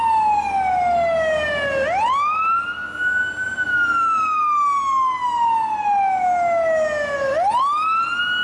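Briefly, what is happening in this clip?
Steady engine rumble.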